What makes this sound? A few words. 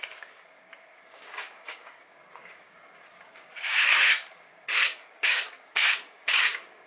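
paper cutting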